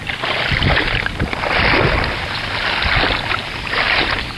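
Water sloshing and splashing as someone wades through shallow, grassy water, swelling with each step about once a second.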